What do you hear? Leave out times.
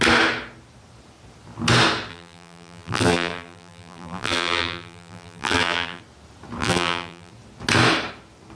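Rotary selector switch being snapped on and off while electromagnetic contactors clack in and out with it, one contactor pulling in on one 'on' and the other on the next.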